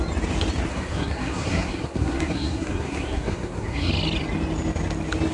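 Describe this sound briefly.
Outdoor ambience: faint, scattered bird calls over a steady low rumble.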